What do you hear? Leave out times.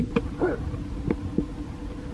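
Passenger express train running away down the track.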